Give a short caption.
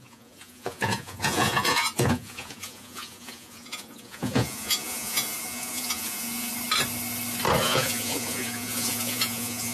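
Dishes and cutlery clinking and clattering as they are handled.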